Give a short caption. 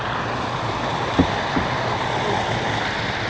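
River water rushing through a small weir chute, an even rushing noise that grows slowly louder.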